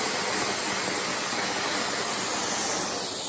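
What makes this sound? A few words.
firework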